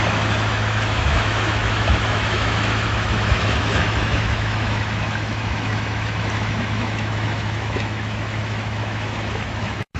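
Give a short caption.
Seawater washing and swirling around rocks in shallow water, a steady rushing wash with a constant low hum underneath.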